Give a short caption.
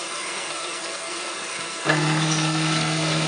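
Sieg X3 CNC mini mill climb-milling 6Al-4V titanium with a quarter-inch AlTiN-coated carbide end mill at a quarter-inch depth of cut and 20 inches per minute, a setting at which the machine sounds a little more at ease. The spindle runs steadily throughout.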